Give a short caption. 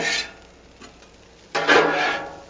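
Metal spatulas scraping and tossing fried rice on a Blackstone flat-top griddle, about five sharp scrapes, over a low steady sizzle.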